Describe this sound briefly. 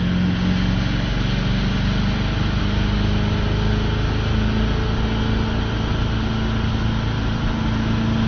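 Ski boat engine accelerating hard from idle to pull a water skier up.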